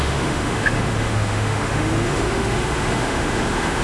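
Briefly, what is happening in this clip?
Congested city street traffic.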